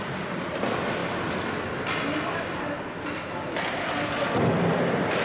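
Ice hockey game sounds: sharp knocks and thuds from sticks, puck and players against the boards, several times, over indistinct shouting voices.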